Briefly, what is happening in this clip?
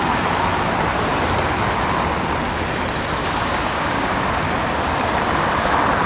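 Road traffic on a city street.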